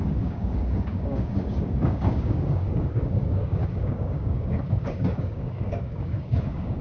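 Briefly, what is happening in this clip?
MBTA Red Line subway car running along the track, heard from inside the car: a steady low rumble with irregular clacks and knocks from the wheels on the rails.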